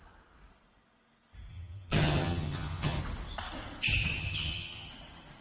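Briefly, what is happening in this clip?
Table tennis rally.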